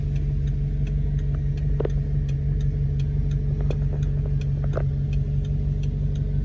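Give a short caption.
Audi R8's 4.2-litre V8 idling steadily, low and even, with light ticking over it.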